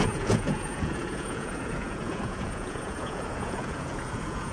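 Traxxas TRX-6 6x6 RC crawler clambering over granite boulders: a few short knocks of its tyres and chassis on the rock about half a second and half a second in, over a steady rushing noise.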